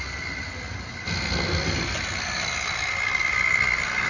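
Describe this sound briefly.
OO gauge model Bulleid light pacific locomotive running on its newly replaced motor: a steady high motor whine over the rumble of wheels on the track, a little noisy. It swells louder each time the locomotive passes close.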